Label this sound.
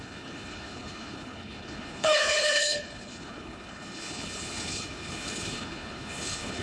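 electric locomotive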